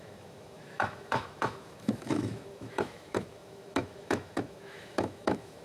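Hammer nailing a rough-cut oak trim board to a window frame: about a dozen sharp strikes, starting about a second in and coming in quick runs of two or three.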